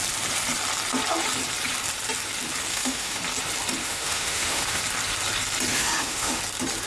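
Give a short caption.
Sliced onions sizzling in hot mustard oil in a kadai.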